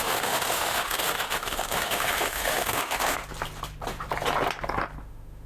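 Clear plastic packaging crinkling and crackling as hands open it and pull the contents out. The crackle is busy for about five seconds, then dies away near the end.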